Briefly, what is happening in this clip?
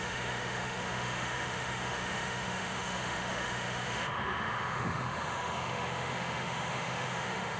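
A tracked armored bridge-launcher vehicle's engine runs steadily under load, with a low hum and a high steady whine, as its hydraulic launch arm raises and unfolds the Heavy Assault Scissor Bridge.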